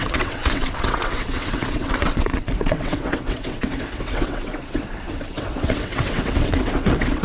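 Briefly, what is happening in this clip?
Mountain bike riding a rough technical trail covered in leaves: tyres crunching over leaves, roots and rocks with a constant irregular clatter of the bike over bumps, getting louder and quieter as the terrain changes.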